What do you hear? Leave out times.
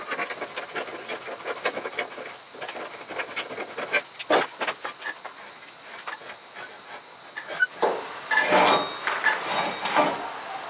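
Hand tools working on steel: a spanner tightening the axle bolt of a nail-studded log roller, with scattered clicks, scrapes and one sharp metal click.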